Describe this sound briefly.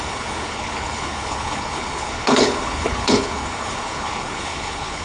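Scattered metal clunks and knocks as a sawmill head's steel frame is shifted by hand over wooden boards onto its metal track.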